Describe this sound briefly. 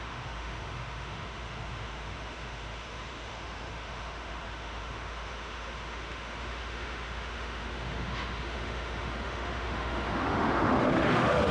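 Case IH Puma tractor's diesel engine running steadily under load while ploughing.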